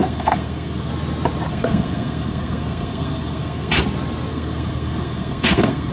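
Light clicks and taps of tools working the leaking Schrader valve at a car's A/C service port, then two short hisses about a second and a half apart.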